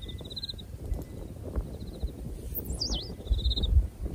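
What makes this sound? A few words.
massage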